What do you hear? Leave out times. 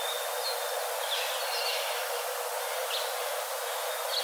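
Small forest birds chirping and whistling now and then over a steady background hiss.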